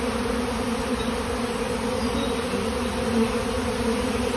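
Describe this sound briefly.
A swarm of honeybees buzzing in a steady, dense hum as thousands fly around their cluster, with a few brief soft knocks.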